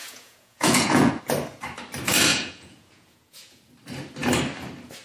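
Stainless-steel transom wheel leg being slid into its aluminum mounting bracket on a kayak and clipped in place: two bursts of metal knocks, clacks and scraping.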